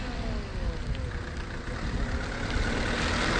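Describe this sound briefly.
White Opel Combo van driving along a gravel road toward the camera and passing close by, its engine growing louder as it nears.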